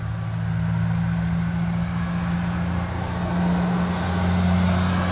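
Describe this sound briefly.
A motor vehicle's engine passing by.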